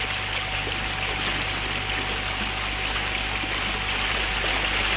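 Water rushing steadily past the hulls of a 24 ft Strider Club sailing catamaran running fast downwind under spinnaker, with a steady low hum underneath.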